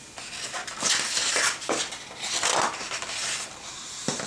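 Page of a large hardcover picture book being turned: two papery swishes, with a couple of light taps as a hand presses the new spread flat.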